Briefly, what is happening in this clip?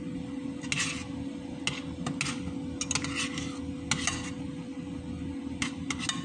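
Metal ladle knocking and scraping against a stainless steel pot while stirring thick sauce, in irregular clinks.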